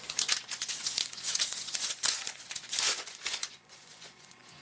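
Plastic wrapper of a baseball card pack being torn open and crinkled in the hands, a quick run of crackles and rustles that dies down near the end.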